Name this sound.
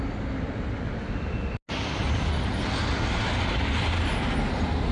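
traffic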